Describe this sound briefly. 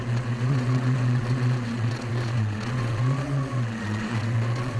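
Parrot AR.Drone 1.0 quadcopter's four motors and propellers whirring in flight, heard close up from a camera mounted on the drone itself. The pitch keeps rising and falling a little as the motors change speed to hold and steer the drone.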